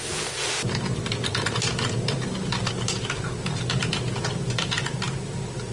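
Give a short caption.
Typing on a computer keyboard: a run of quick key clicks over a steady low hum.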